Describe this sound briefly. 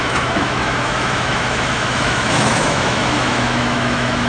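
Truck assembly hall noise: a steady low machinery hum over a wash of background noise, broken by three short hisses and a quick pair of clicks.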